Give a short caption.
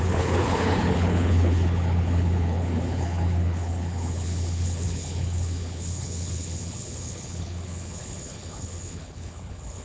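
Great Western Railway nine-coach Intercity Express Train pulling away and passing close by under diesel power.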